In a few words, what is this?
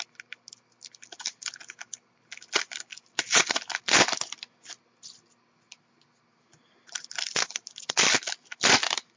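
pack wrapper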